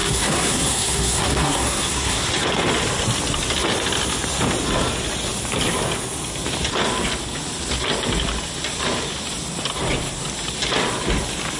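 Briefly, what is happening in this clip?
Early replica steam locomotive hissing steam.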